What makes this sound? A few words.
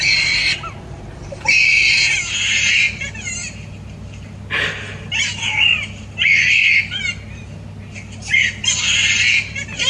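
girl screaming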